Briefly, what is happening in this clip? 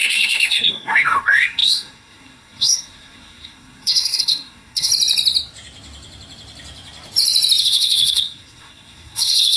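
White-rumped shama (murai batu) singing: a run of rich, quickly changing whistled phrases that slide up and down.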